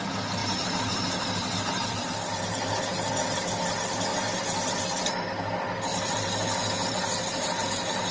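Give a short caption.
Lathe running with a crankshaft spinning in the chuck while a hand file is held against the turning journal to dress it smooth: a steady motor hum under the rough rubbing of the file on the steel.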